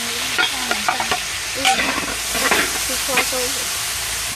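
Food sizzling in a hot pan while being stirred, the utensil clicking and scraping against the pan now and then. The sizzle steps up louder shortly before the end.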